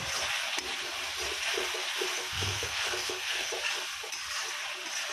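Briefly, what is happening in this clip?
Onion and ginger-garlic masala with turmeric, salt and chilli powder frying in oil in a metal kadhai.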